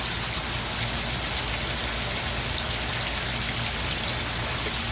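Steady splashing patter of a pool fountain's arcing water jet falling onto the pool's surface, with a low steady hum underneath.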